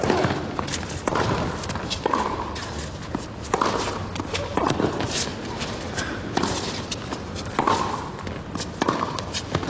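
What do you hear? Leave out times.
Tennis rally.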